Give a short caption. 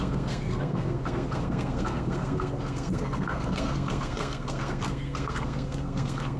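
Wort being stirred by hand inside a plastic Mr. Beer fermenter keg to dissolve the malt extract: liquid swishing, with many small knocks and clicks of the stirring utensil against the keg, over a steady low hum.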